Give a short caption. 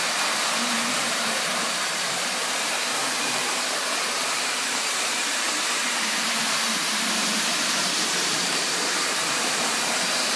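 Model electric trains running around a layout: a steady whirring hiss of small motors and wheels on the track, with a faint hum that comes and goes.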